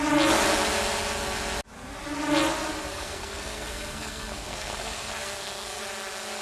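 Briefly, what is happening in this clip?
Quadcopter drone buzzing steadily with a whine of several tones, swelling louder in five quick whooshing passes.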